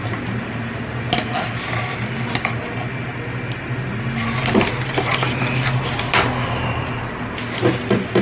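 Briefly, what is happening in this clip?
Handling noise from a Divoom Times Gate desk clock turned over in the hands: scattered clicks and knocks of its casing.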